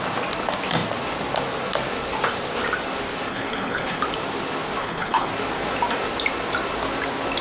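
Small pump running in a plastic tub of water: scattered drips and plinks of water at the surface over a faint steady hum, with the loudest plink about a second in.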